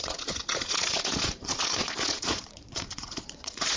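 Plastic shrink-wrap film crinkling and tearing as it is peeled off a boxed CD set, in quick irregular crackles.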